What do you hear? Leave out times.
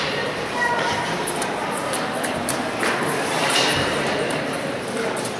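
Tennis balls being hit with rackets and bouncing on an indoor court: irregular sharp pings and thuds echoing in a large hall, over a constant murmur of voices.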